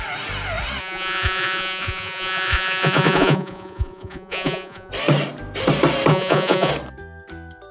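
Cordless drill with a Phillips bit driving wood screws into the desk's underside. The motor runs for about three seconds, its pitch wavering, then breaks into rapid clicking as the screw seats, the sound of the drill's clutch slipping. Three shorter bursts of driving and clicking follow near the end.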